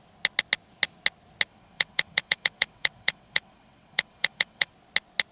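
Smartphone on-screen keyboard clicks, one for each key tapped while a text message is typed: about two dozen short, identical ticks in quick uneven runs, with a pause of about half a second near the middle.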